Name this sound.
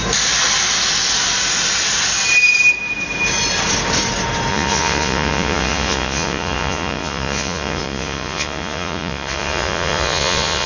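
diesel locomotive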